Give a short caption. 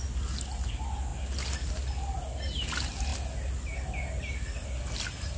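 Oriental magpie-robin bathing in a bird bath: about five short bursts of splashing water as it dips and shakes its wings. Faint bird chirps behind.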